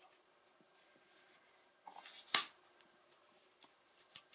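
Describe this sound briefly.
Small aluminium telescopic tripod being handled: sharp clicks and snaps from its plastic leg locks and hinges, and metal tubes sliding and knocking as the legs are extended and folded. The clicks come singly and scattered.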